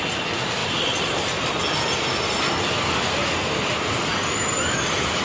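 Fairground dragon-train ride running along its track as it approaches: a steady rumble of the cars' wheels on the rails.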